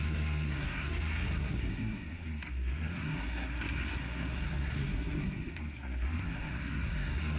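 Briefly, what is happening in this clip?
Toyota Land Cruiser HJ61's 12H-T turbo-diesel straight-six running under load off-road, its pitch rising and falling with the throttle, over the noise of tyres in mud and plants brushing the body.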